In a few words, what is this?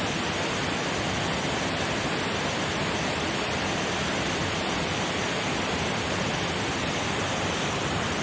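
river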